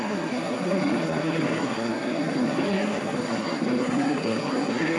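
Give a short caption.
BART Bombardier train standing at the platform with a steady electrical hum made of several tones and a faint high whine.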